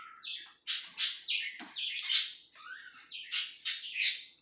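Fluffy slime made from glue, shaving cream and contact solution being squeezed and kneaded by hand, giving a string of short squishy crackles, irregular, about two a second.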